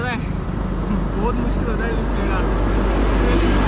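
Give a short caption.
Steady low rumble of road traffic and wind at a roadside, with a voice rising and falling in pitch over it.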